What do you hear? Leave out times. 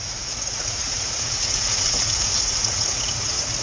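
Annatto seeds sizzling as they are tipped into hot oil in a frying pan.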